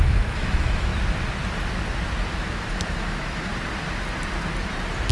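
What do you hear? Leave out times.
Steady outdoor wind and rustling hiss.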